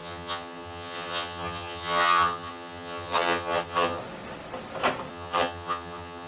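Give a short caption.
Hard plastic computer case parts being handled: a string of short knocks, clicks and scrapes as the case shell is lifted and set against the bench.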